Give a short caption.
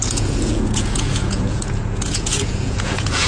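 Hand tools clicking and scraping against the rocker arms and valve train of a Honda 3.2L V6 with the valve cover off: a string of sharp, irregular metallic clicks over a steady low hum.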